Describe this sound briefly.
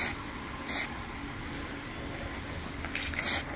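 Aerosol spray can of grey primer hissing in on-and-off bursts as it is sprayed onto steel.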